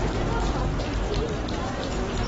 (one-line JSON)
{"title": "Gyumri, Arménie - Rain", "date": "2018-09-09 17:00:00", "description": "A quite strong rain, falling on a roof and after, seeping into the forest.", "latitude": "40.78", "longitude": "43.84", "altitude": "1535", "timezone": "Asia/Yerevan"}